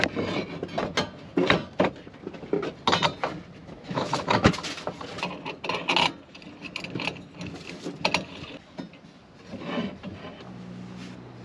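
Irregular knocking, scraping and clattering of hard objects being handled, with a low steady hum starting near the end.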